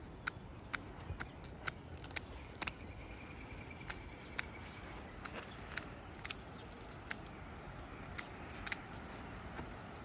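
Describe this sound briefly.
Shears snipping thin plastic bird netting and zip-tie ends.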